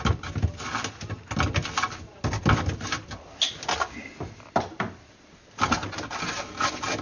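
Rapid clicking and rattling of hard plastic and metal: channel-lock pliers grip and work the centre nut of a dishwasher's lower spray arm while the arm is held. The clicks come in clusters, with a short lull about five seconds in.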